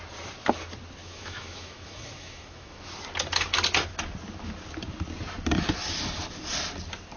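A black cat's fur rubbing against the camera and its microphone, making scratchy rustling and clicks: a single click about half a second in, a quick run of clicks around three and a half seconds in, and a longer scratchy rub a little later.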